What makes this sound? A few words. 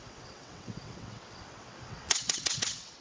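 air rifle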